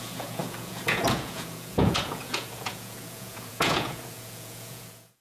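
Interior door being handled and shut: a series of sharp knocks and thuds, the loudest about one and a half seconds in and a loud bang about three and a half seconds in as the door closes. The sound cuts out shortly before the end.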